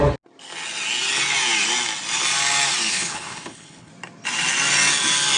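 Electric jigsaw cutting through a body-kit front skirt, opening the hole for an LED light, with a rasping whine whose pitch wavers as the blade works. The cutting stops and drops away about three and a half seconds in, then starts again half a second later.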